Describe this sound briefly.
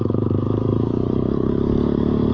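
Small single-cylinder engine of a Kymco Mongoose 90 mini ATV running steadily.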